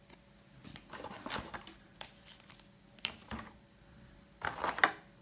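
Hands handling a clear plastic packaging tray: crinkling and scraping with several sharp clicks, starting about half a second in and stopping a little before the end.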